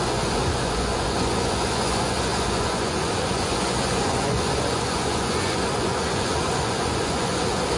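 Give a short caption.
Steady, loud rush of churning whitewater from the Eisbach's standing river wave.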